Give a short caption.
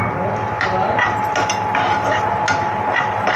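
Steel spoon clicking and scraping against a nonstick pan as almonds, cashews and raisins are stirred while roasting in ghee.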